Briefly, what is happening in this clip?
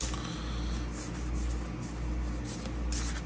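Soft handling noises of trading cards and card packaging over a low room hum.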